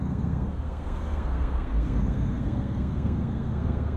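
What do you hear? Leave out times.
Road traffic on a city street: a steady low engine rumble with several cars passing by one after another, each swelling up and fading away.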